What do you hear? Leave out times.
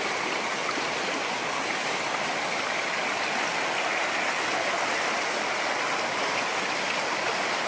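Muddy river swollen by heavy rain, its floodwater rushing steadily over rocks.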